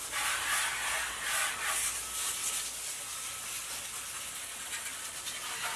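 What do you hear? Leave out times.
Water jetting from a hand-held hose spray wand onto a scooter's engine and bodywork, rinsing off cleaner. It makes a steady hiss of spray that swells louder and splashier in several stretches as the jet hits the engine and panels.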